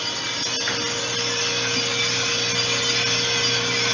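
Arc sample coffee roaster running just after the green beans are charged: the drum turns with beans tumbling and rasping inside, over a steady hum of the roaster's motor and fans. A constant hiss grows a little louder over the first second or so.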